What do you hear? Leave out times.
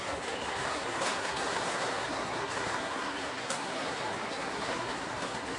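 Freight train of autorack cars rolling steadily past: continuous rumble and clatter of steel wheels on the rails, with a few sharp clicks over rail joints.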